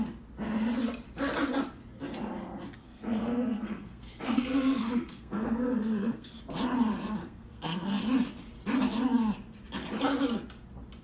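Small dog growling at a plush monkey toy it is grabbing and tugging, in short rising-and-falling growls about once a second.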